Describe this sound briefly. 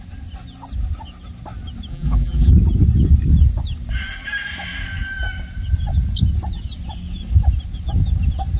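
Mother hen clucking in short, soft calls among her two-day-old chicks' peeping.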